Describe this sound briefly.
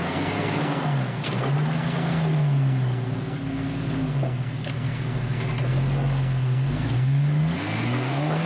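Rock buggy's engine revving up and dropping back again and again as it crawls up a boulder ledge.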